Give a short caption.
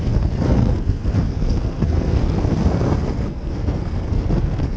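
Steady rush of wind buffeting a helmet-mounted camera's microphone on a motorcycle cruising at highway speed, with engine and road noise blended into the low rumble.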